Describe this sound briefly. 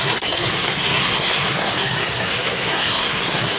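Spring-roll-wrapped parcels deep-frying in hot oil in a wok, the oil sizzling steadily with faint crackles, over a low steady hum.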